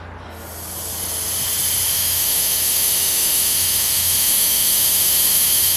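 Air hissing steadily out of a deflating pickup truck tyre. It starts under half a second in and swells to full strength over about a second.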